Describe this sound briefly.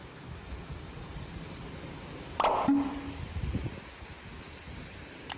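Steady hiss of spraying fountain jets.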